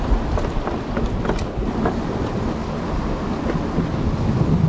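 Mountain bike rolling down a trail: heavy wind rumble on the microphone and tyre noise, with scattered small clicks and rattles from the bike.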